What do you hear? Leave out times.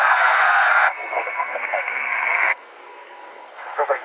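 Air traffic control radio on an airband scanner.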